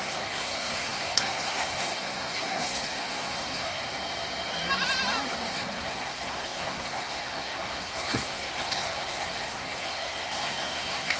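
An animal bleats once, briefly and wavering, about four and a half seconds in, over a steady background hiss. A few light clinks, like a spoon against a steel bowl, come now and then.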